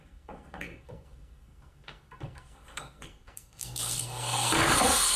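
Light clicks and knocks from small clamps being handled. About three and a half seconds in, a cordless drill starts and bites into the wooden base for about two seconds, loudest near the start of the cut and then easing off.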